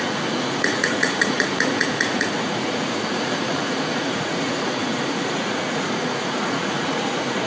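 A quick run of about nine light, clinking taps, around five a second, starting about a second in, over a steady mechanical room hum.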